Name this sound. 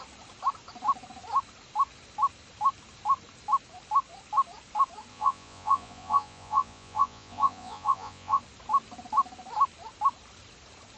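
animal call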